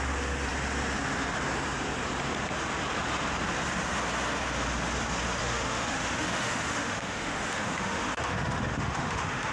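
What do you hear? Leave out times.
Steady road traffic noise, cars going by on the street.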